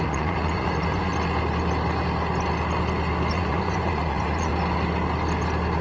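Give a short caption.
Tractor engine running steadily under load while pulling a Hennipman two-row sweet potato harvester, with a constant light clatter from the harvester's digging chain elevator as soil and tubers shake through it.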